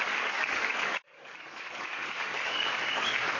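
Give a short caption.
Audience applauding.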